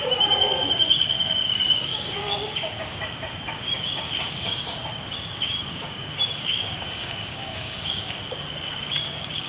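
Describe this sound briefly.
Outdoor ambience of birds and insects.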